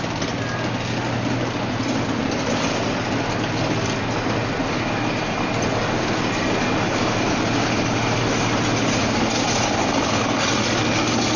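Rhaetian Railway world-record train of coupled Capricorn electric multiple units rolling past, a steady running noise with a low hum that slowly grows louder.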